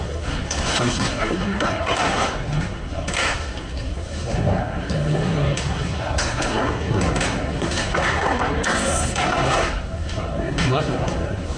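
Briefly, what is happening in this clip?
Busy restaurant ambience: background diners' voices, with scattered short clinks of spoons and cutlery against plates and dishes.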